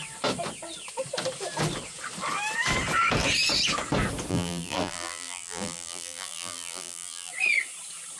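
Chickens clucking and squawking, with a louder burst of calls in the middle, among scattered sharp knocks.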